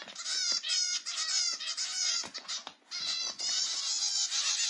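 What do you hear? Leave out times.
A brood of young Java sparrows making rapid, continuous high-pitched begging chirps while being hand-fed: hungry fledglings calling for food.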